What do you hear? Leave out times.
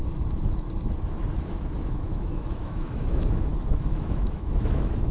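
Wind buffeting the microphone of a bicycle-mounted camera while riding at about 26 km/h, a steady, uneven low rumble mixed with the tyres rolling on the asphalt cycle path.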